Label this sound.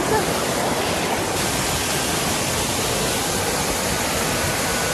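stream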